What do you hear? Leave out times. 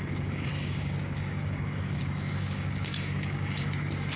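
A motor vehicle engine idling steadily, a low even hum, with a few faint clicks over it.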